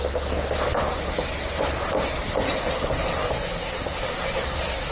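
Whiteboard eraser rubbing across a whiteboard, a faint steady swishing, with a few light knocks in the first three seconds.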